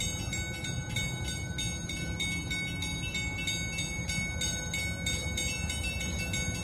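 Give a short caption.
Steady low rumble of the Great Lakes freighter Arthur M. Anderson's machinery as it passes close by, its pitch wavering slowly, with thin steady high tones above it.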